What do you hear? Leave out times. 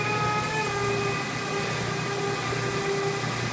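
Paper extrusion-coating lamination machinery running with a steady low hum and noise.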